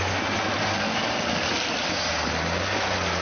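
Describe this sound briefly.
Engines of modified off-road 4x4s crawling over rocks, running under load with the revs varying.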